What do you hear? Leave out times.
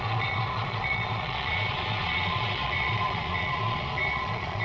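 Sound-equipped HO scale diesel locomotives running, with a simulated diesel engine hum and a bell ringing in an even repeating pattern.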